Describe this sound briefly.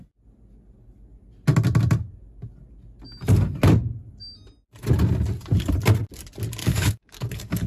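Plastic refrigerator drawers and food items being handled: repeated thunks and knocks in quick clusters.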